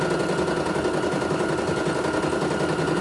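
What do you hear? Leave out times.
CNY E900 computerized embroidery machine stitching a design.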